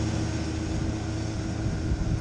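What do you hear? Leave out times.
A snowmobile engine running close by.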